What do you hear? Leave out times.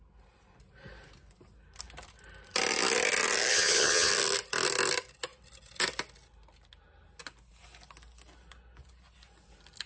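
Packing tape pulled off a tape dispenser roll.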